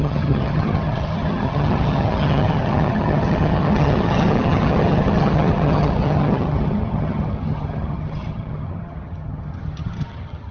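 A train passing: its rumble and rail clatter swell to a peak about five or five seconds in, then fade away.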